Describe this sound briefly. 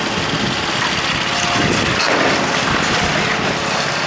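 Construction machinery running steadily during a wet concrete pour.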